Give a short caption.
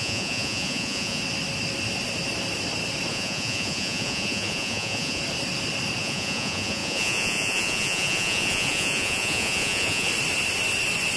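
B-1B Lancer jet engines running steadily: a high whine over a rushing hiss.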